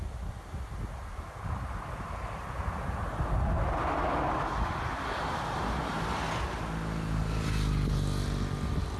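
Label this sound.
car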